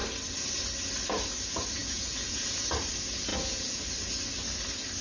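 Chopped bacon sizzling in a Dutch oven over medium-high heat, a steady frying hiss, while it is stirred, the utensil knocking against the pot four times.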